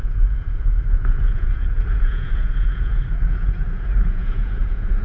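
Wind rushing over the microphone with a steady low rumble, and the hiss of inflatable snow tubes sliding down packed snow.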